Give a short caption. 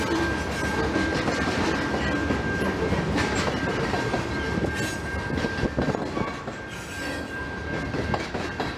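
Freight train of covered hopper cars rolling past at speed: a steady rumble with the clatter of wheels over the rails. A thin, steady high-pitched tone sounds over it throughout.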